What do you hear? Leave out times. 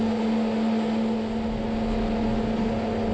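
CNC milling machine's HITECO spindle running at a steady pitch while an end mill cuts an aluminium part.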